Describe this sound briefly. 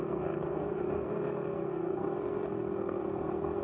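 DJI Phantom quadcopter's electric motors and propellers humming steadily, close up from the camera mounted on the drone, the pitch wavering slightly as it flies.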